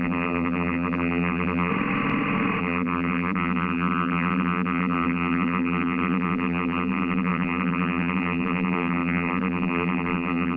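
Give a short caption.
BMW GS motorcycle's boxer-twin engine running under way at steady speed, heard from on the bike, its pitch shifting slightly a few times as the throttle changes.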